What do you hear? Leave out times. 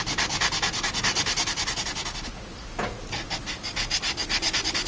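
Sandpaper rubbed in quick back-and-forth strokes across a plastic model-kit part, cross sanding a mold seam flat.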